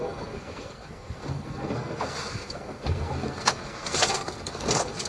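Wind buffeting the microphone over the low running of a small fishing boat trolling under outboard power, with several sharp knocks and clatters in the second half.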